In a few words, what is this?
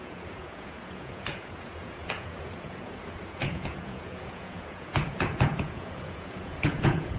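knocking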